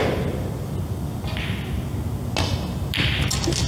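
Snooker cue striking the cue ball with a sharp click about two and a half seconds in, then a louder click about half a second later and a few lighter knocks as the ball travels.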